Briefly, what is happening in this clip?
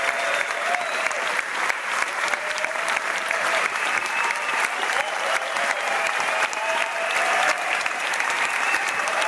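Large audience giving a long, steady round of applause.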